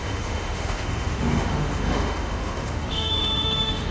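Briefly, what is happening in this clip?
Steady rumble of street traffic.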